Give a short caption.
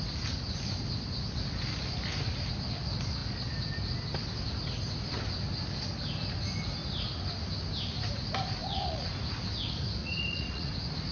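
Forest ambience: a steady high insect drone with a fainter, higher insect call pulsing evenly over it, and scattered short bird chirps.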